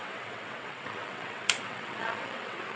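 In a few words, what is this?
hair straightener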